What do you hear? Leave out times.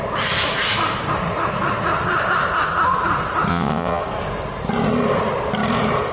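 Fallow buck groaning in the rut: repeated deep grunting calls in irregular runs, some much louder than the rest.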